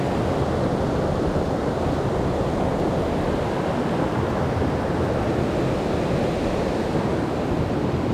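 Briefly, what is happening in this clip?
Steady rush of a small rocky stream running over stones and riffles.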